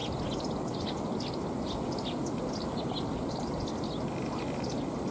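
Eurasian tree sparrows chirping: many short high chirps at an irregular pace, over a steady low background hiss.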